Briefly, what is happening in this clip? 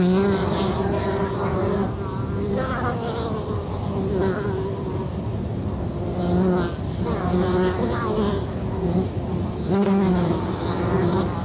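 Honeybees buzzing at a crowded hive entrance: a steady hum of many wings.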